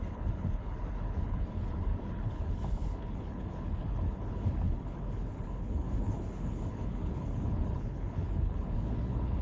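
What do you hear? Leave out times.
Car driving, heard from inside the cabin.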